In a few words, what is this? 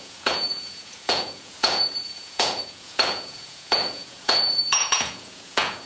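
hammer on anvil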